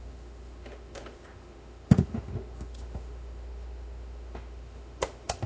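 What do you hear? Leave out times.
Ice being handled in a plastic container.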